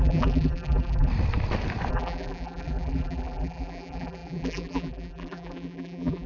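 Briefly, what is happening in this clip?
Wind rumbling on the camera microphone in surges, over tyre noise and scattered clicks and rattles from a Giant Stance 29 2 mountain bike rolling down dry dirt singletrack.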